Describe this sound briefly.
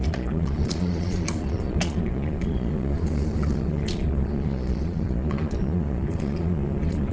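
Thick raisin pie filling bubbling in a stainless saucepan as it is stirred with a silicone spatula: scattered soft pops and squelches over a steady low hum, the cornstarch-and-sugar mix thickening on the heat.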